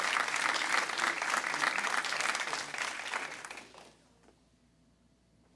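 Audience applauding, dense clapping that thins out and dies away about three to four seconds in, leaving a quiet room with a faint steady hum.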